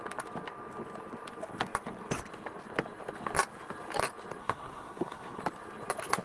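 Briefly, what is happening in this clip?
Hands working plastic seat parts and the seat cover into place.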